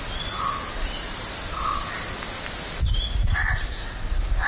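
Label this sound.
crow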